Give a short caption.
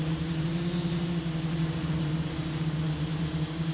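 Quadcopter drone's electric motors and propellers humming steadily, heard from the onboard GoPro, the pitch wavering a little as the throttle changes.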